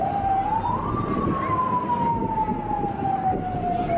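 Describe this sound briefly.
Emergency vehicle sirens from paramedic and police vehicles passing in procession.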